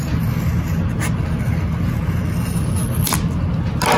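Scissors snipping through wound yarn loops to free a pom-pom: a faint snip about a second in and a sharper click about three seconds in, over a steady low hum.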